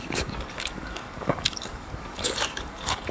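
Close-miked eating sounds: a person chewing and biting food eaten by hand, with irregular crisp clicks and crackles of the mouth and food.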